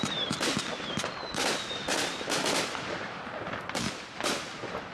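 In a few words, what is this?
fireworks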